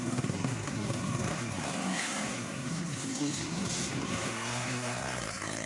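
Enduro motorcycle engine revving up and down several times, then pulling away with dirt thrown from the rear tyre near the end.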